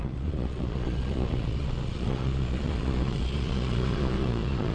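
Motorcycle ridden along a city street: the engine running steadily under a heavy, even rumble of wind buffeting the helmet or handlebar camera's microphone.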